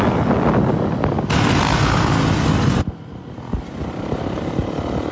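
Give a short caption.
Wind buffeting a phone microphone in a car moving at freeway speed, with road noise and a dirt bike's engine running alongside, in gusty swells.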